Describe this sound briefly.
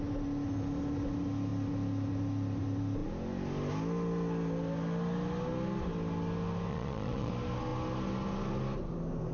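Turbocharged 4.6-litre two-valve V8 of a New Edge Mustang GT launching on a drag pass: revs rise sharply off the line and hold high.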